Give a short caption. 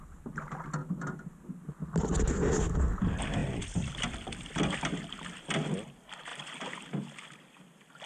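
Water splashing and sloshing as a hooked fish is brought in and netted beside an aluminium boat, mixed with knocks and rumbling handling noise on the microphone.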